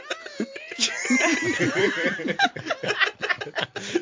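A small group of people laughing together in short, repeated chuckles and snickers, overlapping one another. It starts about a second in, after a brief high-pitched voice.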